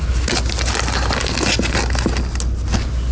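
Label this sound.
rustling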